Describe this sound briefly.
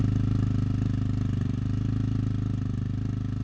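Yamaha XT660Z's single-cylinder four-stroke engine held steady at about 3000 rpm, heard at the tailpipe through a Dominator exhaust fitted with the hard dB killer and a catalytic converter. The exhaust note stays even.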